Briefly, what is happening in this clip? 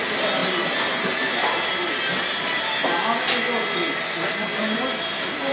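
A steady mechanical drone with indistinct voices over it and a couple of sharp clicks.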